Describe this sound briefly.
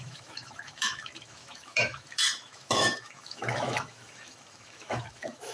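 Metal spoon scooping yogurt out of a tub and dropping it into a steel pot of chicken curry: a string of short, spaced-out scrapes, taps and wet plops.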